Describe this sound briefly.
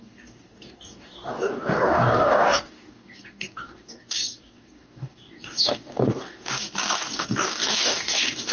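A knife slitting plastic shrink wrap on a cardboard box.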